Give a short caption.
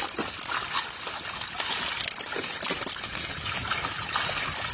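Netted fish thrashing and splashing in shallow water, a steady dense spatter of small splashes and slaps.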